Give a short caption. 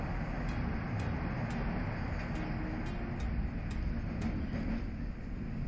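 Toronto subway train running through a tunnel, heard from inside the car: a steady rumble and rush of wheels on rails.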